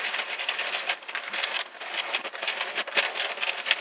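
Addi 46-needle plastic circular knitting machine being cranked by hand, its needles clicking and clattering quickly as the cylinder turns, during the cast-on.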